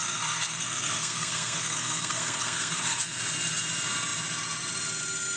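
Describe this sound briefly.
Bandsaw running steadily and cutting through a wooden spoon blank.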